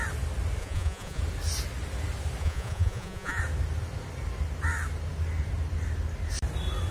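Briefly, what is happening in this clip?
Crows cawing.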